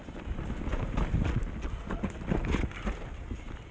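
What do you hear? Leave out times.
Mountain bike rolling fast down a dirt singletrack.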